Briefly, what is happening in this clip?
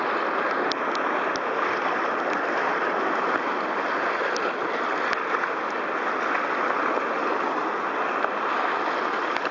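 Whitewater rapids rushing steadily around a kayak, heard close to the water from the boat's cockpit, with a few sharp ticks of splashing water.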